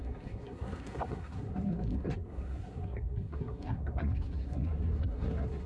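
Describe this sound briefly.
Wind buffeting the microphone and water slapping against a small boat's hull, with scattered clicks and knocks and a faint steady hum underneath.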